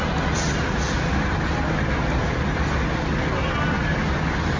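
Sightseeing bus running with a steady low engine drone, mixed with street traffic, heard from its open top deck.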